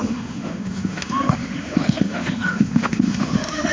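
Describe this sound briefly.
Players' voices calling and shouting across a futsal pitch during play, with occasional sharp knocks of the ball being kicked.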